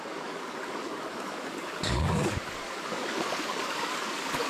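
Shallow river water flowing steadily, with a brief louder rush of noise a little over one and a half seconds in.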